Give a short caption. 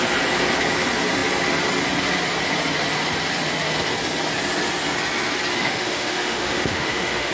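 iRobot Roomba 690 robot vacuum cleaning carpet: a steady whir of its vacuum motor and brushes with a thin high whine, and a couple of faint ticks.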